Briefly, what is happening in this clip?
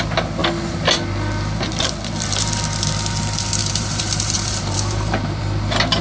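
JCB 3DX backhoe loader's diesel engine running steadily under load while the backhoe bucket digs and scrapes through soil and brush, with frequent knocks and crackles as ground and vegetation are broken up.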